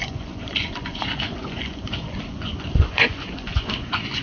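Dog chewing watermelon: a run of small wet smacks and clicks, with a sharp click about three seconds in.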